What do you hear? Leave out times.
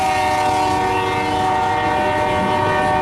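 Diesel freight train locomotives running past with a steady low rumble while the air horn blows.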